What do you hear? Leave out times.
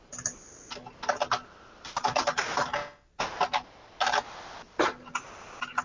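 Computer keyboard typing in short bursts of clicks.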